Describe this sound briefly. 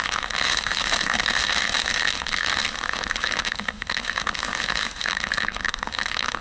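Rain hitting a moving car's windshield and roof, heard from inside, over the steady drone of the car on the road.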